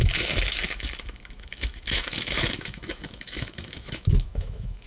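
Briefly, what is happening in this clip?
Foil trading-card pack wrappers crinkling and tearing as packs are ripped open and handled.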